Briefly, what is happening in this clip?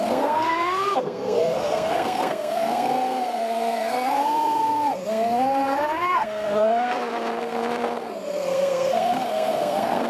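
Brushless motors and propellers of a Diatone GTR349 FPV quadcopter, heard from a camera strapped to its frame.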